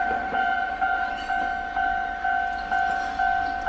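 Level-crossing warning alarm: a clear ding repeating about twice a second, over a low rumble.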